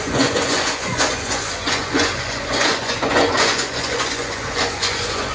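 Caterpillar backhoe loader's diesel engine running while its bucket knocks down brick walls: irregular crashes and clatter of falling bricks and masonry over a steady engine hum.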